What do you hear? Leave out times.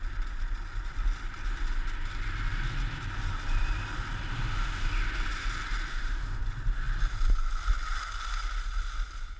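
Wind rumbling over the microphone while skiing downhill, mixed with a steady rushing hiss of skis sliding over packed snow.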